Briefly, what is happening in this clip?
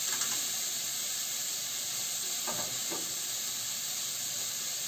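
Bitter gourd and potato slices frying in oil in an aluminium kadai: a steady sizzle broken by a few sharp metal clinks.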